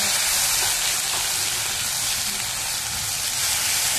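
Wet onion-tomato-garlic paste frying in hot oil in a kadhai: a loud, steady sizzle as the watery paste hits the oil.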